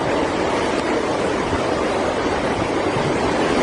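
Hurricane-force wind blowing in a steady rush, growing slightly louder.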